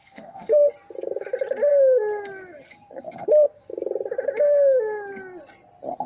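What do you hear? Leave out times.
Puter (Barbary dove) cooing over and over: each coo falls in pitch.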